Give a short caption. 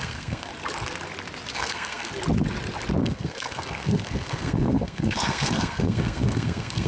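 Wind gusting on the microphone in uneven low rumbles over a constant wash of water.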